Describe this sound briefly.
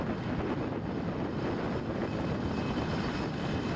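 Aérospatiale AS 332 Super Puma helicopter, its twin turboshaft engines and rotors running at lift-off power as it rises off the ground and hovers. The sound is loud and steady.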